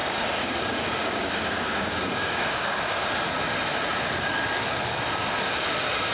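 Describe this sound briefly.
Loud, steady roar of F-35A Lightning single-engine fighter jets, with a thin high whine held over it.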